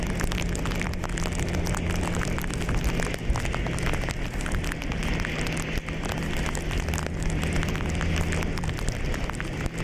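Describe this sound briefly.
Rain crackling steadily on the vehicle's windshield and roof, heard from inside the cab, over the steady low hum of the vehicle's engine and tyres on the wet road.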